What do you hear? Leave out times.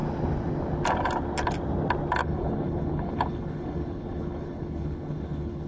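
Steady low hum of distant machinery over outdoor wind noise.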